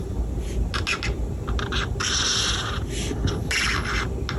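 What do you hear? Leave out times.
Black Sharpie marker drawing on brown cardboard.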